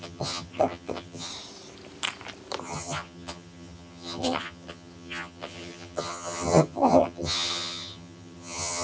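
Sleeping pug snoring and snorting softly through its short muzzle, irregular breaths with louder snorts about six and a half seconds in and again near the end, with small mouth clicks and smacks between them.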